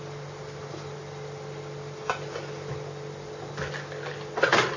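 Steady low hum under a faint knock about two seconds in and a louder clatter near the end as a large aluminium pot of hot birch sap is set down on the table beside the jars.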